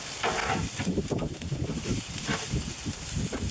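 Hamburger patties sizzling on a grill, a steady hiss, with a few light clicks and scrapes of a metal spatula and fork shifting them around on the grill mat.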